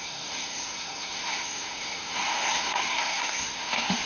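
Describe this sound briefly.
Scattered sharp snaps and rustles of grass and twigs as an elephant forages with its trunk.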